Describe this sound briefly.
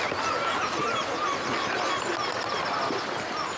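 Many birds calling at once in a busy chorus of short calls.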